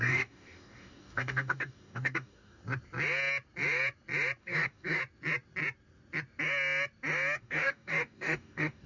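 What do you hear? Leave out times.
Duck call blown in a series of loud quacks.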